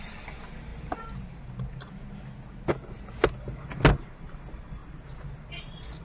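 Steady low engine hum of a car crawling in slow traffic, heard from inside the cabin, with three sharp knocks about half a second apart in the middle; the last knock is the loudest.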